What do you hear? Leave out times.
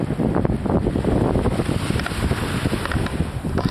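Wind buffeting the camera microphone, a loud, irregular rumble that rises and falls in gusts, over the wash of small waves on the sea.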